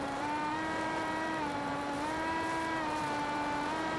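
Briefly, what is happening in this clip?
Brushless electric motor and propeller of a Theory Type W flying wing, heard from its onboard camera: a steady whine whose pitch follows the throttle.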